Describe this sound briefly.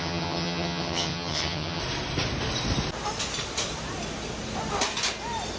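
Bottle-factory conveyor running steadily, with empty glass bottles jostling and clinking against each other as they ride along; a few sharper glass clinks stand out.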